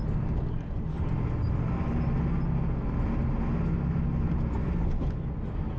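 Ford F-250's 7.3 L Powerstroke turbo-diesel V8 running as the truck drives over snow, a steady low drone with road noise and scattered light ticks.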